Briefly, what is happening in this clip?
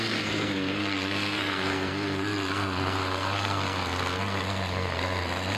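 Supercharged engine of a modified pulling tractor at full throttle under heavy load, dragging a weight-transfer sled.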